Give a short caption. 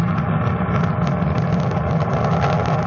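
B-1 bomber's four afterburning turbofan engines at full power on the takeoff roll.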